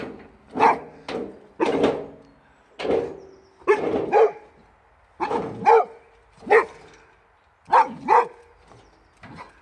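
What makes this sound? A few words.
dog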